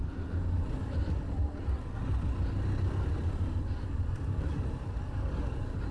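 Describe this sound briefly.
Motorcycle engine ridden through a tight course, rising in pitch under throttle several times and dropping back between, over a strong low wind rumble on the microphone.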